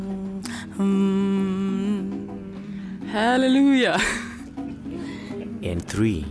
What you are listening to is an impromptu sound piece produced by the audience of a workshop event at the Goethe Zentrum/ German Society in Harare. We edited it together in the open source software Audacity and uploaded the track to the All Africa Sound Map.
The workshop was addressing the possibilities of sharing multimedia content online and introducing a forthcoming film- and media project for women in Bulawayo.
The track is also archived here:
Harare, Zimbabwe, 2 November